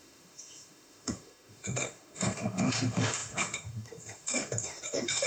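Gloved hands kneading thick cream in a glass mixing bowl: rapid, irregular wet clicking and squishing that starts about one and a half seconds in.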